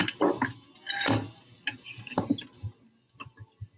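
Woodworking clamps being set and tightened on a glue-up press: a run of irregular clicks and knocks, about six in all, the loudest about a second in.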